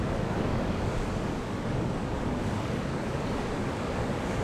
公舘村, Lüdao Township - On the coast
On the coast, Wave
Zoom H6 XY +Rode NT4
Lüdao Township, Taitung County, Taiwan, 30 October 2014